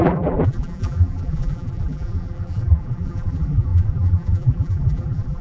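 Wind buffeting the microphone, cut off abruptly just under half a second in, then the steady low rumble of a car heard from inside the cabin as it drives.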